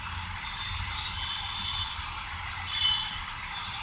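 Steady background room tone from the narration microphone: an even hiss with a low hum underneath, and a faint high whine that swells briefly about three seconds in.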